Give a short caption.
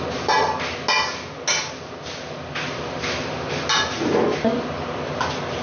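Metal spatula scraping and knocking against a frying pan as fried food is tipped into a cooking pot.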